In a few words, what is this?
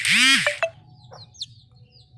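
parrot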